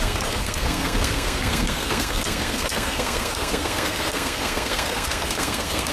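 Steady rain, with a dense hiss and scattered sharp drop ticks over a low rumble; the sound cuts out for a split second near the end.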